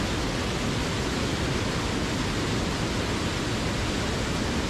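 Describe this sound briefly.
Steady, loud rush of a fast-flowing mountain stream.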